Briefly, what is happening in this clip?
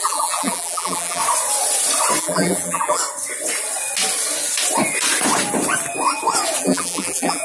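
Piglets calling in quick runs of short, repeated cries, with a few sharp knocks in between.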